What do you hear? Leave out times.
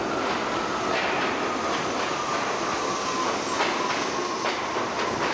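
R62A subway train entering the station and braking to a stop: a slowly falling whine over repeated clicks of wheels over rail joints.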